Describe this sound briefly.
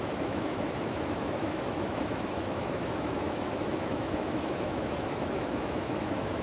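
Heavy rain pouring down steadily, an even, unbroken hiss of falling water.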